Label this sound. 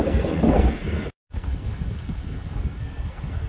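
wind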